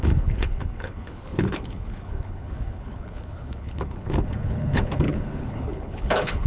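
Car keys jangling in hand with scattered small clicks over a steady low rumble. A louder clack with a short ring comes about six seconds in, as the 2007 Toyota Yaris's trunk lid is released and opens.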